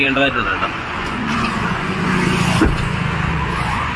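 A motor vehicle's engine passing on the road, a steady hum that swells through the middle, with a single sharp click about three seconds in.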